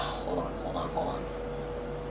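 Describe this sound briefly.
Hollowed-out plastic marker being handled and fitted together.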